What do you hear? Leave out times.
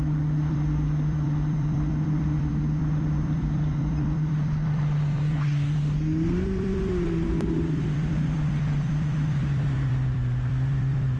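Motor and propeller of a small camera-carrying RC aircraft heard from on board.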